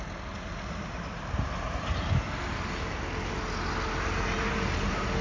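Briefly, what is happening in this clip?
Road traffic running steadily and growing louder.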